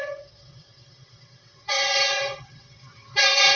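Diesel locomotive horn blowing three blasts: a short one near the start, then two longer, louder ones about a second and a half apart.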